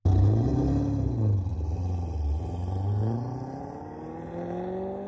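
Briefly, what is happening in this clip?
Chevrolet Corvette V8 revving in repeated rising bursts while its tyres squeal and skid through a drift.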